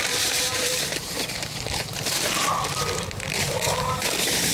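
Salt poured from plastic packets into a large metal basin: a hissing pour that comes in spells, with the plastic packets crinkling and a few sharp clicks.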